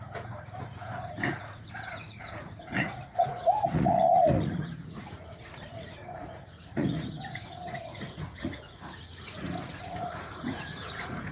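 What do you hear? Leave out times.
Purple swamphens calling.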